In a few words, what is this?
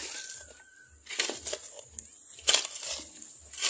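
rooster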